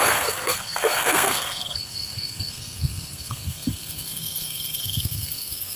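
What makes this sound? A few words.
water splash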